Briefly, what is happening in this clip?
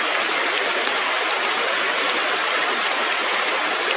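Sudden summer rain shower falling steadily: an even hiss of rain, with a few faint ticks of drops.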